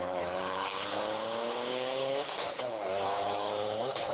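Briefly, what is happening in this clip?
Toyota GR Yaris rally car's turbocharged three-cylinder engine revving hard under acceleration. It rises in pitch again and again with quick gear changes, in several separate runs.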